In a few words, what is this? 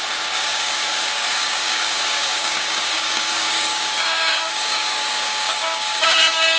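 router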